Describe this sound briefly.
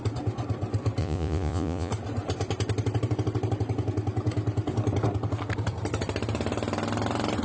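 Motorboat engine running under load while towing a banana boat.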